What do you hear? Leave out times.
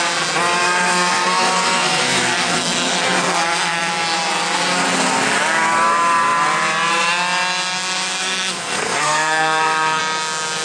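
Several Chinese liquid-cooled minimoto two-stroke engines racing, their high-pitched revs overlapping and rising and falling as the bikes accelerate and brake around the circuit.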